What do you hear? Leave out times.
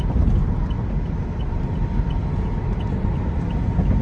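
Steady low road and engine rumble inside a Toyota Kijang Innova Reborn cabin while it is driven.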